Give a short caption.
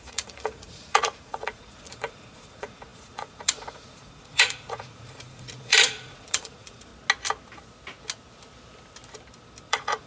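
Irregular small metallic clicks and ticks of a 3 mm hex key turning in small bolts on an e-bike frame as they are threaded in and tightened.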